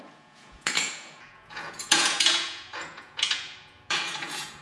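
Metal hand tools clinking and clanking against metal as a socket wrench unbolts the turbo exhaust manifold from a race mower's engine. There are about five sharp metallic knocks, each with a short ringing tail.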